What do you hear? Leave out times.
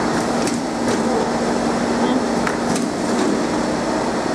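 Automatic pulp egg carton labeling machine running: a steady mechanical hum with frequent clicks and clacks from its feeding and labeling mechanisms.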